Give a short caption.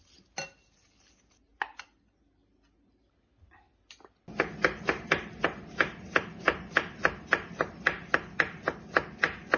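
Chef's knife slicing an onion on a wooden chopping board.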